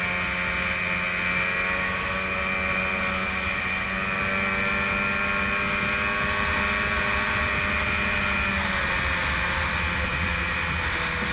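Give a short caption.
Stock two-stroke racing outboard engine on an A-Stock hydroplane, heard onboard running hard at racing speed over water noise from the hull.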